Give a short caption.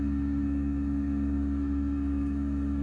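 Airbus A321 jet engines running steadily during the climb after takeoff, heard inside the cabin: a loud, even drone with a strong low hum over a steady roar.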